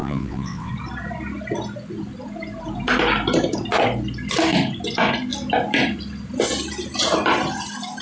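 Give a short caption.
Metal spoon stirring a thick, wet masala in an aluminium pot, scraping and knocking against the pot's sides in an irregular run of clanks.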